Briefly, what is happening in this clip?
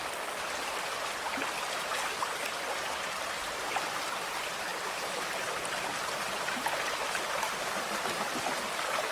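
Shallow creek water rushing and babbling over rocks in a steady flow.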